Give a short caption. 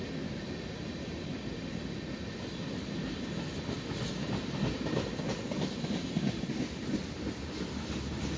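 Norfolk Southern diesel freight locomotive passing close by.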